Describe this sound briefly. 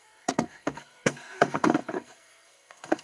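Irregular knocks and clatters of quinces and stainless steel bowls and trays being handled at a stainless kitchen sink.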